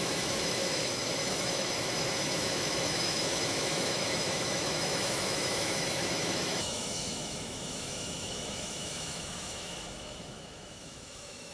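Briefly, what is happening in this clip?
Blue Angels F/A-18 Hornet's twin jet engines running as the jet sits and taxis: a steady jet roar with a thin high whine.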